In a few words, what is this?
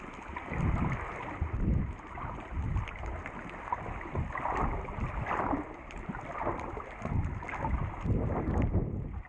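underwater water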